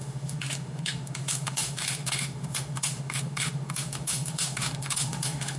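Knife blade scraping and clicking against a metal garlic press, clearing crushed garlic off it. Sharp irregular clicks come several times a second over a steady low hum.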